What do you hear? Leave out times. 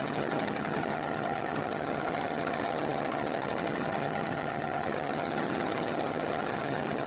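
Sewing machine running steadily at speed, the needle stitching rapidly along a kurta collar band with a constant motor whine.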